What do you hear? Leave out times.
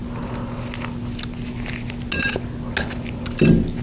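Metal pump parts being handled and set down on a workbench: scattered light clicks and clinks with a few heavier knocks.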